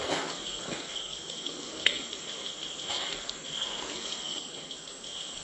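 Crickets chirping outside in a steady, pulsing high trill. A few soft scuffs and one sharp click about two seconds in.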